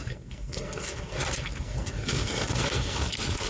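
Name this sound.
paper wrapper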